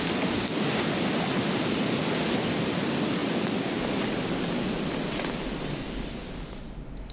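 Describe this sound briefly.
Close rustling and scraping of clothing and gear rubbing against the microphone, with scattered clicks and knocks, as a hunter straps a climbing stick to a tree and climbs up it.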